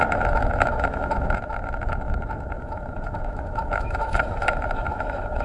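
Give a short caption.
Wind and road rumble on a bicycle-mounted dashcam's microphone while riding, under a steady whine.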